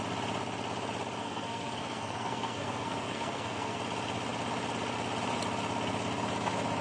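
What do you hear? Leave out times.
Small 8-horsepower diesel engine of a plastic baler's hydraulic power unit running steadily at idle, growing slightly louder over time.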